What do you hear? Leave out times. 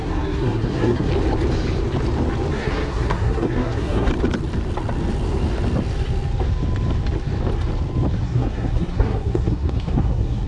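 Strong wind buffeting the microphone: a steady, loud low rumble with no break.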